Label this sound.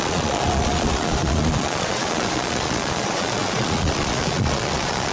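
rushing water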